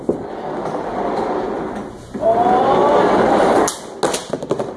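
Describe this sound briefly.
Scooter board's caster wheels rolling on a tiled floor.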